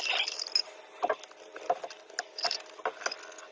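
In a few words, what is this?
glass beaker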